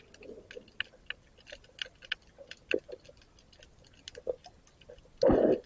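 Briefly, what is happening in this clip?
Underwater sound: a steady scatter of sharp clicks and crackles, with a few dull thumps.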